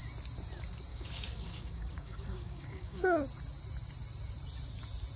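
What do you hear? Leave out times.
Steady high-pitched insect chorus buzzing throughout.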